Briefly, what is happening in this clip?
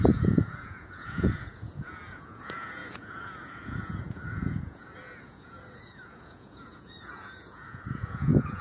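A flock of crows cawing continuously in the background, a busy overlapping chorus.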